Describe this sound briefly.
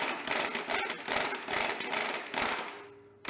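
Snap-on impact wrench hammering the blade-clutch bolt home on a Honda HRC216 mower.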